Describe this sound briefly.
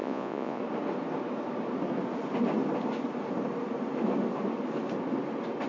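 Running sound from inside a Fukuoka City Subway 2000-series electric train car.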